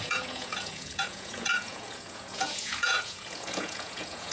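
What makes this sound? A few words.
pouring water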